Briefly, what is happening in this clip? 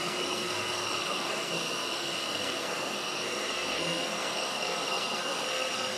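Anayak VH 1800 CNC bed milling machine running under power, a steady multi-tone motor whine.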